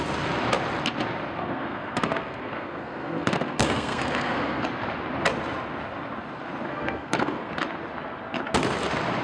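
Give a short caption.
Fireworks display: a dense, unbroken barrage of aerial shell bursts, many sharp bangs in quick succession over a continuous crackling rumble.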